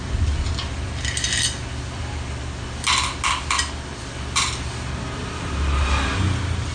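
Small metal tools and parts clinking and tapping against each other, about five short sharp clinks in a cluster near the middle, over a steady low hum.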